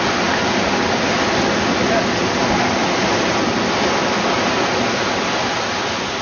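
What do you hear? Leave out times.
Ocean surf breaking and washing up a sandy beach.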